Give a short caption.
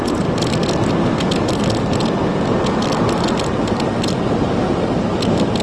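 Ride on a 2016 Zero DSR electric motorcycle: steady wind and tyre noise.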